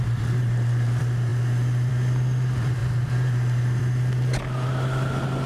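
Kawasaki Z1000 (2017) 1043 cc inline-four engine running steadily under way, holding one even engine note while cruising along a bend.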